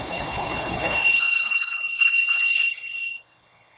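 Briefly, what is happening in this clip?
KiHa 120 diesel railcar pulling in and braking.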